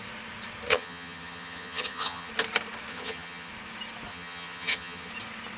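Sparse, irregular small clicks and taps of a soldering iron and pliers against a circuit board as a through-hole diode is desoldered and pulled out, over a faint steady hum.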